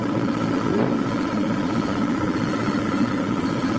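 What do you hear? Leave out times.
Spray-painting machinery running.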